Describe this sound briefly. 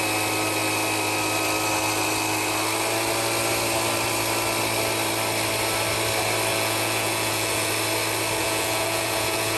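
Backpack two-stroke mist-blower engine running steadily at high speed, blowing fish feed out through a long plastic pipe.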